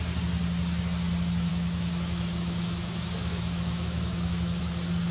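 Tymco 600 regenerative-air street sweeper passing close by, its engine and blower running as a steady hum under a loud, even hiss.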